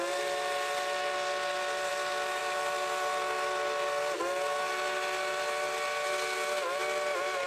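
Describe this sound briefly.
Coal-fired steam locomotive's whistle played as a tune: a loud chord of several notes held long over a steam hiss. Several times the notes dip and swoop briefly as the cord is eased and pulled again.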